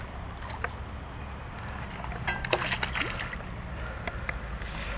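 Steady low wind rumble on the body-mounted camera's microphone, with a few light clicks and handling noises from a baitcasting reel and rod as a fish is being reeled in.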